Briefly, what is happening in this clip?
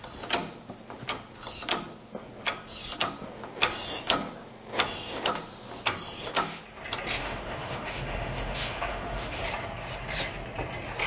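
Hydraulic engine hoist being pumped by its handle.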